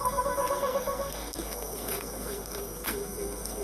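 Insects trilling steadily at a high pitch, with a faint hum fading out about a second in and a couple of small clicks.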